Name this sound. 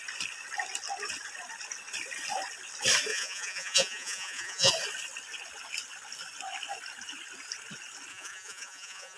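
water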